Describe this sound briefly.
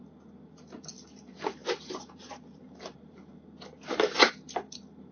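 Packaging being torn and handled during a phone unboxing: a series of short tearing and rustling noises with small handling clicks in between.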